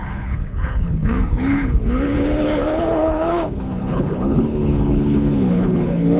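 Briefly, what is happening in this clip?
Ford Ranger rally-raid race truck driven hard on a dirt track, its engine revving up and falling back again and again through gear changes.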